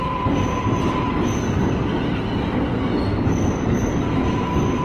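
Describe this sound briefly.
New York City subway train running along the track through the station, a steady loud rumble of wheels on rail.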